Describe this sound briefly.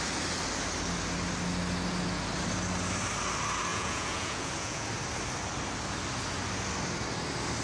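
Steady road traffic noise from vehicles passing close by.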